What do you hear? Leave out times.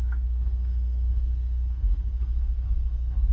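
Steady low engine rumble, with occasional faint knocks and clatter over it.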